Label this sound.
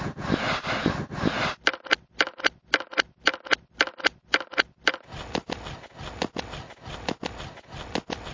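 music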